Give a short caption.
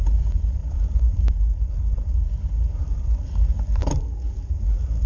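Steady low rumble from a road bike rolling slowly uphill on a snow-dusted road, picked up by a camera mounted on the bike.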